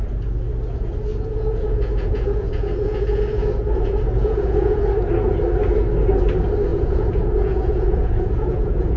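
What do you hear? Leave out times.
Bangkok BTS Skytrain carriage running, heard from inside: a steady low rumble.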